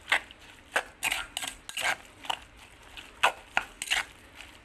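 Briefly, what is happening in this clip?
A metal spoon stirs thick chilli-and-fish paste in a stone mortar, scraping and clinking against the stone in irregular strokes.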